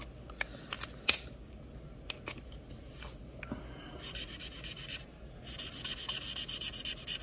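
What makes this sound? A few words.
marker pen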